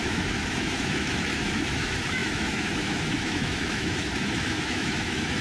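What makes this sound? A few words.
stream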